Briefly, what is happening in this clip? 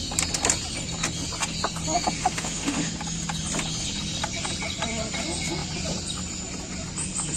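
Young chickens pecking mash from a feed trough: irregular sharp taps of beaks on the trough, with the birds clucking softly. A high insect trill comes and goes in the background.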